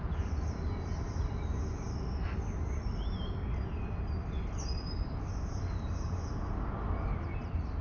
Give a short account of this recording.
Early morning city noise. Bird songs and distant tramway. Bruit de fond citadin au petit matin. Chants d’oiseaux et tramway lointain.